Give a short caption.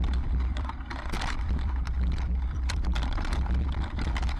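Mountain bike rattling and knocking over a rocky dirt singletrack, knobby tyres clattering on stones, with many sharp clicks and a heavy low wind rumble on the microphone.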